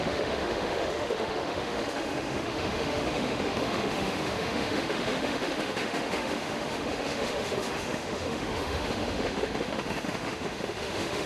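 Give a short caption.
Mixed freight train of tank cars, covered hoppers and boxcars rolling past close by, a steady loud rolling noise with a continuous clatter of wheels on the rails.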